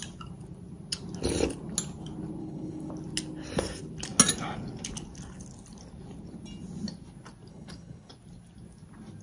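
Close-up eating sounds: a metal spoon clinking and scraping against a glass dessert cup, with chewing and wet mouth sounds from spoonfuls of a milk-and-noodle dessert. The sharpest clink comes about four seconds in; the sounds thin out in the second half.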